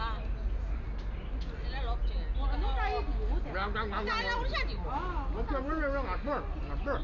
Penglai Park, Shanghai - Chat
Many elderly people gathered to chat and play cards, Binaural recordings, Zoom H6+ Soundman OKM II
2 December, 13:42